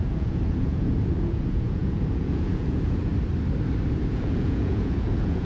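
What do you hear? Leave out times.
Strong wind blowing on the microphone: a loud, steady noise, heaviest in the low end.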